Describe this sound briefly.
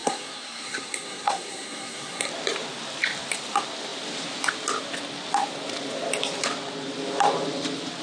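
Pickleball dink rally: composite paddles tapping a plastic pickleball back and forth, each soft hit answered by the ball's bounce on the hard court.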